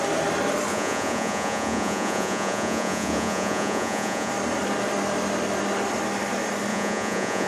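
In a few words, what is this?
vacuum cleaner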